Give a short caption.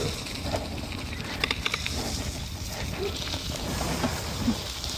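Riding noise from an electric mountain bike on a gravel and grass track: tyres crunching over stones with light clicks and rattles, and wind rumbling on the microphone.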